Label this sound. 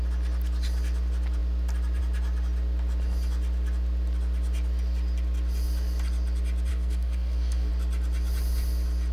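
scratch-off ticket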